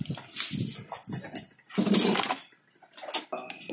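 Scattered knocks and light clinks from handling cables and a plug on a workbench while a pump test rig is set up. A short, louder sound comes about two seconds in.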